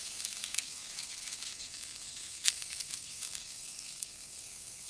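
Handheld gas torch flame hissing steadily as it is passed over black plastic to melt back the frays and reseal the surface, with a single light click about two and a half seconds in.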